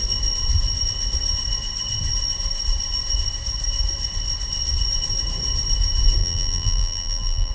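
Altar bells shaken continuously in a high, shimmering ring, marking the elevation of the consecrated host at Mass. The ringing cuts off abruptly near the end, over a low steady rumble.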